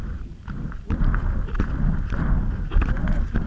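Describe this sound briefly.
Muffled water rush and rumble heard through an underwater camera housing as a magnet-fishing magnet is hauled up through dock water on its rope, with many sharp clicks and knocks.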